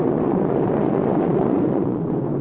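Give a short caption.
Titan IIIA rocket liftoff.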